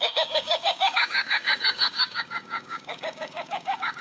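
Knockoff Laughing Witch toy switched on and playing its recorded laugh: a rapid ha-ha-ha cackle that starts right away and gets a little quieter about halfway through.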